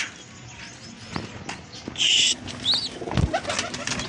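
Pigeons in a loft: wing flaps and cooing, among scattered clicks and one dull thump a little past the middle.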